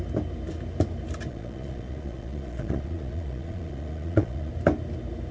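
Jiggly confetti slime being squeezed and worked by hand, giving scattered small clicks and pops, the two loudest near the end, over a steady low hum.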